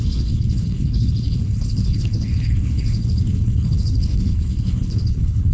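Outdoor ambience: a steady low rumble with short, rapid high-pitched chirping trills repeating about once a second, and a couple of lower chirps in the middle.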